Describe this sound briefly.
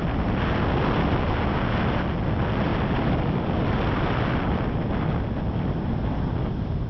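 Wind rushing over a camera microphone while kite foiling, a loud steady rumble with a few brief dips.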